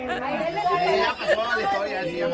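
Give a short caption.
Several people talking over one another: lively group chatter with no single clear voice.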